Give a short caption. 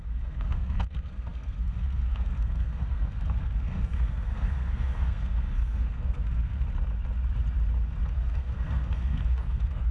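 Vehicle driving over a rough, rocky dirt trail, heard from inside the cab: a steady low engine and tyre rumble with scattered small knocks and rattles.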